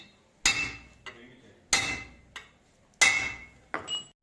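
Heavy hand hammer striking a steel rivet punch to set the rivets fastening new lining to a truck brake shoe. Three heavy blows about a second and a quarter apart, each with a short metallic ring, with lighter taps between them and near the end.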